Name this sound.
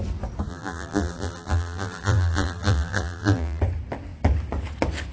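footsteps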